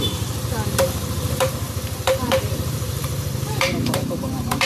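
Metal cooking utensils knocking as chicken is prepared and cooked: about six sharp, irregular strikes, each with a brief metallic ring, over a steady low hum.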